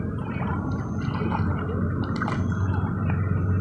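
Water dripping and lapping in small splashes as a mesh net bag is worked in the shallows, with a few light ticks, over a steady low rumble.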